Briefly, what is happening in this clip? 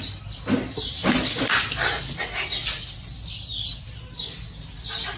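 Small birds chirping.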